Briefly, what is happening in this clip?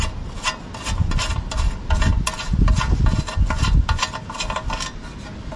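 Plastic thumb screws on a RazorBack ride-on mower's metal battery cover being turned out by hand: a string of small clicks and squeaks, with wind buffeting the microphone.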